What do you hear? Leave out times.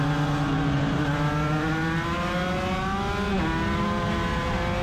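1995 Aprilia RS250 two-stroke V-twin racing engine heard onboard at full race pace. It revs up in repeated rising runs that break off with short drops in pitch as it shifts up through the gears, and it falls away in longer dips as the bike slows for corners.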